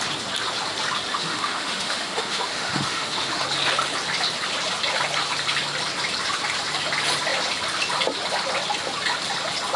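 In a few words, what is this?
water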